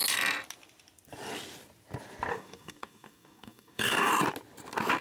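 Cardboard package handled on a table, then a pen tip dragged along the packing-tape seam from about three and a half seconds in, scraping and tearing the tape open in loud rasping strokes.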